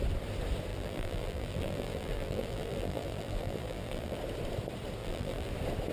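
A mountain bike moving along a dirt track, heard through a helmet-mounted camera: a low, steady rumble with a few sharp clicks and rattles.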